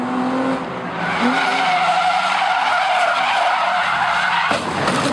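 A drift car sliding: the engine revs up as the tyres break loose into a long, loud squeal, which cuts off suddenly near the end.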